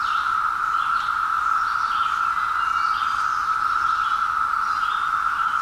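Chorus of Brood X periodical cicadas (17-year cicadas): the loud, steady drone of countless males calling at once to attract females.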